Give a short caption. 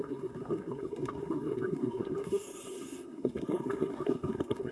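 Scuba diver breathing through a regulator underwater.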